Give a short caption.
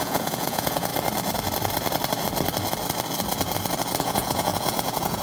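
A 110 V MIG welder's arc running a bead on aluminum, with aluminum wire under 100% argon shielding gas: a steady, fast crackle and hiss of the arc, without a break.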